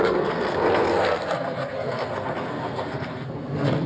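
Lockheed Martin F-22 Raptor's twin Pratt & Whitney F119 turbofan engines passing overhead: loud jet noise with a rapid crackle, swelling again about three and a half seconds in.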